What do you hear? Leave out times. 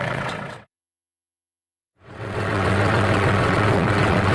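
John Deere 2032R compact tractor's diesel engine idling steadily.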